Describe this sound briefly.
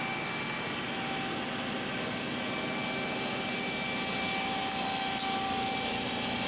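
Steady machine hum with a few held whining tones: a powered-on KIWA KNH-426X horizontal machining center running idle in a machine shop.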